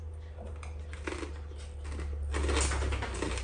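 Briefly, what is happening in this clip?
Crunching and chewing of a bite of air-fried crispy rice.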